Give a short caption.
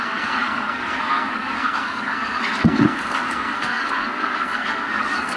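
A large flock of greater white-fronted geese calling continuously, a dense massed chorus of honking and yelping as the birds fly in to their evening roost.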